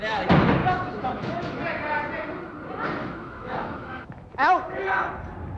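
Men shouting over one another in a hard-walled stairwell, with heavy thuds of a door banging. A loud shout breaks out about four and a half seconds in.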